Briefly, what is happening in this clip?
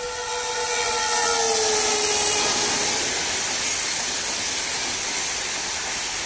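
WAP-7 electric locomotive's multi-tone horn honking as the train approaches at full speed.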